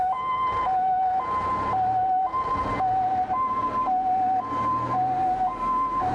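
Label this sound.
fire truck siren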